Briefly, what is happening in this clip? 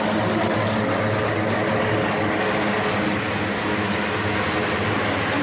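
Several electric desk fans running together: a steady whir of spinning blades over a low motor hum.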